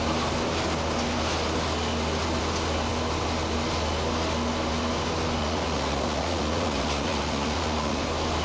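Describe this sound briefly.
Tractor and pull-type forage harvester running steadily under load while chopping corn for silage: a constant low engine and machine hum with steady tones above it.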